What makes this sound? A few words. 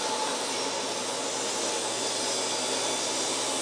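table saw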